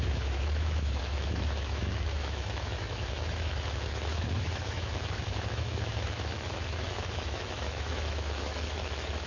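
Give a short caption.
Steady rain falling on wet ground, over a continuous low rumble.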